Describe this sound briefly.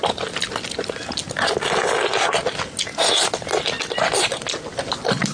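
Close-miked eating sounds: wet chewing, lip smacks and sucking on a braised chicken drumstick in thick sauce, with several louder wet slurps.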